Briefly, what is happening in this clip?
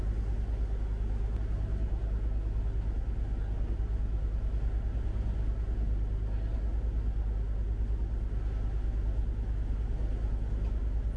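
A ferry's engine running with a steady, loud, low drone, heard on board.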